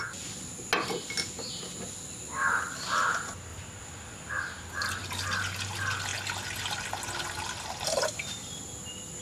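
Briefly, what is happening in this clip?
Crows cawing in short runs of three or four calls, repeated throughout, over kitchen handling noises: scattered sharp clicks and knocks of a spoon and clay pots.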